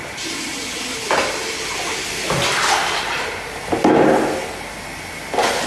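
Pink plastic cat litter tray knocking and bumping against a bathroom sink as it is handled and washed: about five separate hollow knocks, the loudest a little after three and a half seconds in.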